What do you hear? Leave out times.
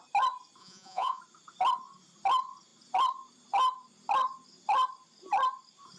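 White-breasted waterhen calling.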